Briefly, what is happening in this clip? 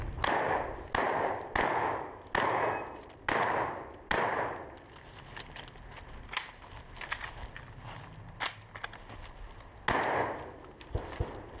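Gunshots fired one at a time at an uneven pace, each a sharp crack with a short echo.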